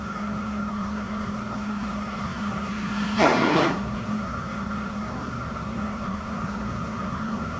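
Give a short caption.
A steady hum made of several constant tones over a faint hiss.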